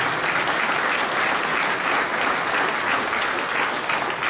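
Audience applauding steadily, a dense clapping that carries right through and begins to thin just after.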